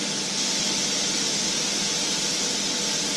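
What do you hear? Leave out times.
Liquid sizzling and bubbling in a hot black steel pan on an electric hob, the hiss slowly fading as the pan boils dry. A steady hum runs underneath.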